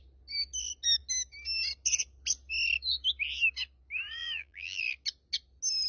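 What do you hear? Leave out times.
Male Oriental magpie-robin singing without pause: a fast, ever-changing run of clear whistles, slurred up-and-down notes and quick chattering phrases.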